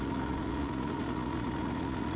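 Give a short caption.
Dirt bike engine running steadily under the rider.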